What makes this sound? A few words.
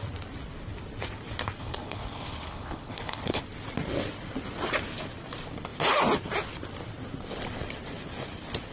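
zipper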